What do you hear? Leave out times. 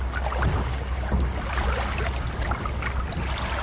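Wind rumbling on the microphone, with water lapping at a lake's edge and scattered irregular knocks.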